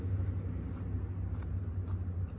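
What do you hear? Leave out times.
A diesel train rumbling close by.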